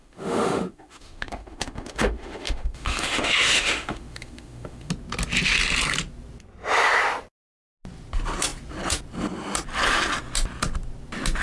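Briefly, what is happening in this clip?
Small neodymium magnetic balls clicking and clattering as strips of them are snapped together and pressed onto larger panels: quick sharp clicks mixed with short rattling runs.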